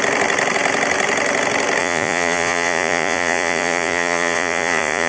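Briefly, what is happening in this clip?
Small model Stirling engine running fast with a steady, rapid mechanical clatter as it drives a belt-driven flywheel without speed reduction.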